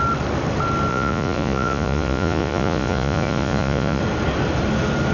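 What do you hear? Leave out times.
Backup alarm of heavy paving equipment beeping at an even pace over diesel engines running.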